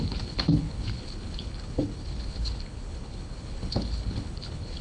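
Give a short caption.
Japanese Bobtail kittens scampering and wrestling on a tile floor: light pattering paw steps and scuffles with scattered taps and a few soft thumps.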